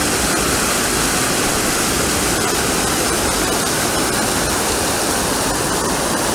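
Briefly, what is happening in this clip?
Steady rush of river water pouring over a small falls, the river running high enough that water now flows over the top of it.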